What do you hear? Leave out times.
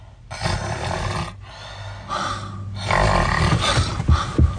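A woman snoring with her mouth open.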